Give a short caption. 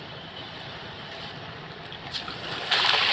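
A thrown cast net splashing down onto the river surface.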